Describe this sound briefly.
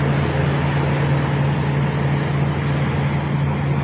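Shantui SD16 crawler bulldozer's diesel engine running steadily as the machine works through mud.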